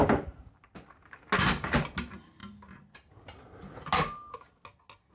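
Office chair parts being handled on a stone countertop: a few clacks, scrapes and clicks as the seat is shifted and the metal tilt mechanism is picked up and set against the seat's underside, with a brief high tone about four seconds in.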